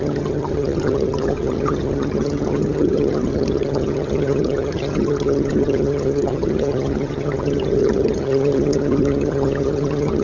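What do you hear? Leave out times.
Air-driven aquarium sponge filters bubbling in fish tanks: a steady, unbroken bubbling of water.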